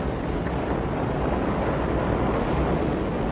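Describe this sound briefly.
Ariane 5 rocket's main engine and two solid rocket boosters at liftoff and climb-out: a steady, dense rumble whose hiss slowly fades as the rocket climbs away.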